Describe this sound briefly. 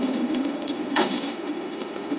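Diagonal cutters snipping the metal terminal tabs off an old wax-filled paper capacitor, heard as a few separate sharp clicks with small knocks and scrapes between them.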